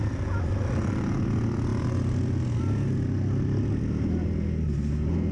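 Single-cylinder dirt bike engine running at a steady cruising speed, with wind and tyre noise from riding a sandy track.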